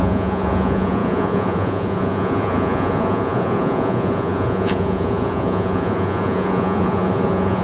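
Helicopter engine and rotor droning steadily, with a brief click about four and a half seconds in.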